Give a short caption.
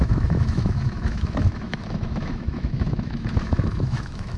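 Alpine coaster sled running down its metal rails: a steady low rumble with wind on the microphone, swelling and easing as the ride speeds up and slows, with a few clicks from the track.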